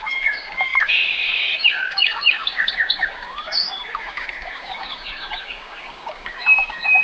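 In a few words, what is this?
birds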